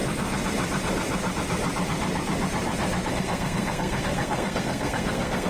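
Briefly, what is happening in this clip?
Steam locomotive W22 running past with its train of carriages: steady wheel and engine noise with a fine even rhythm.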